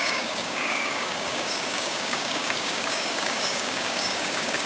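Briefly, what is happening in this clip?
Steady rain falling.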